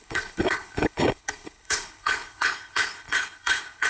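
Hand hammer tapping white-hot steel on an anvil to set a forge weld, with light blows rather than heavy ones, each giving a short metallic ring. Two taps, a pause of about a second, then a steady run of about six taps at roughly three a second.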